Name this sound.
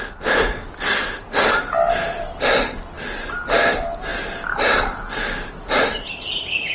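footsteps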